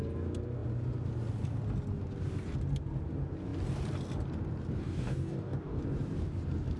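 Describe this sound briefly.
Ford Mustang EcoBoost's turbocharged 2.3-litre four-cylinder engine heard from inside the cabin while being driven hard on a course. The engine note climbs under acceleration and falls away as the throttle is lifted, several times over, over a steady low rumble.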